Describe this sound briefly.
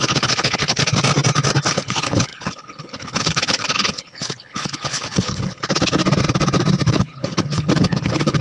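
Corrugated cardboard boxes being handled close up: flaps bent and folded, with irregular scraping, rustling and knocking of the cardboard.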